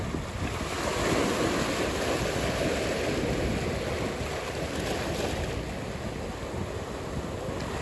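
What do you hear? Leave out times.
Ocean surf washing in, with wind buffeting the microphone.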